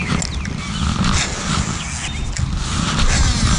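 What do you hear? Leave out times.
Wind rumbling on the camera microphone, with a few sharp clicks from handling the baitcasting rod and reel.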